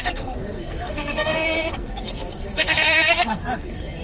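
Goats bleating: two long, quavering bleats, one about a second in and a louder one about three seconds in.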